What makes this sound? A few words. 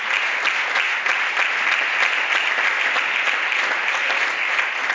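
applause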